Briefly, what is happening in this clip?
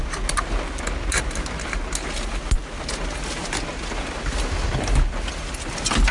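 Keys jangling amid scattered knocks and clicks of handling inside a car.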